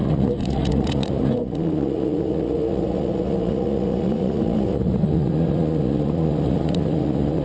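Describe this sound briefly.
A Renault Mégane RS 250's turbocharged 2.0-litre four-cylinder engine under hard acceleration on track, heard from inside the cabin.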